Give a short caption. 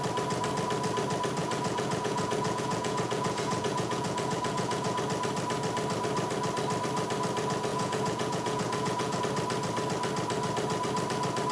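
CNY E900 portable embroidery machine stitching a design, its needle striking in a fast, even rhythm over a steady motor whine.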